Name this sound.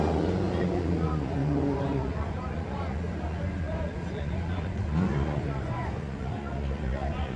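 car engine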